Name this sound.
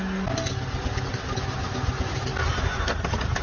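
power hammer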